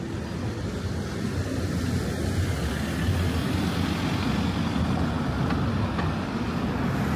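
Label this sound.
car traffic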